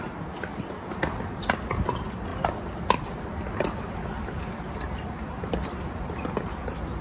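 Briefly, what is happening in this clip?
Pickleball paddles striking a plastic ball in a doubles rally.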